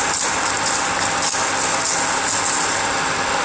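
A wooden spatula stirs whole cumin, fenugreek, coriander and fennel seeds as they dry-roast in a nonstick pan. The seeds make a light scraping rattle with scattered small ticks over a steady low hiss.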